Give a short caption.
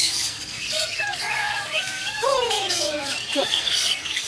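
Many caged songbirds chirping and whistling at once, a dense bird-market chorus of short high calls.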